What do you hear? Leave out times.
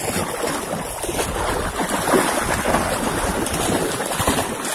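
Muddy floodwater splashing and sloshing as a dog wades through deep water on a flooded path.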